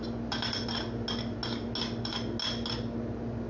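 Metal spoon tapping and scraping against a ceramic plate, about a dozen quick clinks with a bright ring, knocking garlic paste off the plate into a mixing bowl. The clinks stop about two and a half seconds in.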